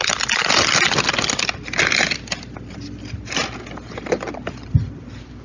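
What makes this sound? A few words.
shrink wrap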